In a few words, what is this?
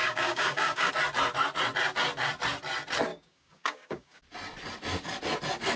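rasping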